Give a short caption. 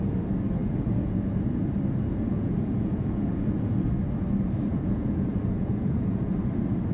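Steady jet airliner cabin noise heard from a window seat over the wing on approach: an even, deep rumble of the engines and rushing air, unchanging in level.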